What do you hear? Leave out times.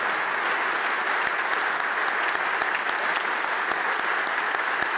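A large crowd applauding steadily in a standing ovation, many hands clapping at once into a dense, even patter.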